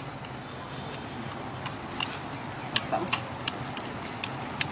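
Outdoor background with a steady low hum, broken from about halfway through by a dozen or so scattered sharp clicks and ticks.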